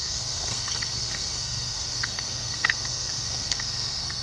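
Steady high-pitched chorus of crickets and other insects, with one short knock about three seconds in.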